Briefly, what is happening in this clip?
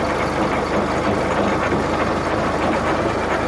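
Heavy vehicle engine running steadily.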